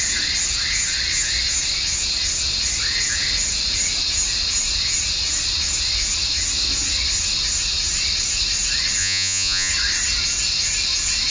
Menghu Rd., Xizhi Dist., New Taipei City - Birds singing
Birds singing, Frog calls, Cicada sounds, The aircraft passing through, Binaural recordings, Sony PCD D50 (soundmap 20120716-24,25,27)
New Taipei City, Taiwan, 16 July, 08:27